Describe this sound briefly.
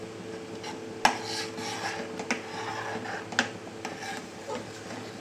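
Metal spoon stirring thick payasam in a metal pan, with several sharp clinks as it knocks against the pan, over a steady low hum.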